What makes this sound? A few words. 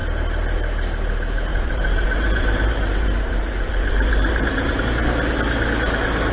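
truck engine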